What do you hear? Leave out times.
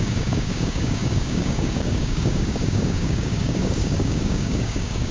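Steady fan noise from a fiber laser marking machine running, with a faint, steady high-pitched whine over it.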